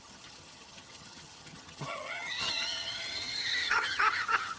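Rain falling steadily, then about two seconds in a dog lets out a long, wavering whine, followed by a few short yelps near the end.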